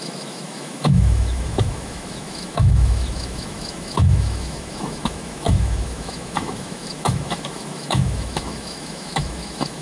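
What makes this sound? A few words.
hand tool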